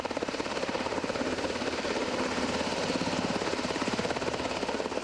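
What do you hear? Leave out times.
Sikorsky HH-60G Pave Hawk helicopter flying close by, its main and tail rotors beating in a fast, steady chop over the whine of its twin turboshaft engines.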